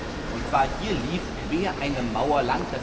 cologne, dom cathedral, tourist guide
inside the cathedral - a tourist guide explaning historical details of the church
soundmap nrw - social ambiences and topographic field recordings
Deutschland, European Union, 23 April 2010